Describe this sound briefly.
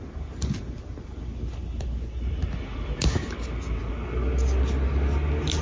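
Clicks from the forward/reverse selector on a 3/8-inch air ratchet's head as it is turned by hand.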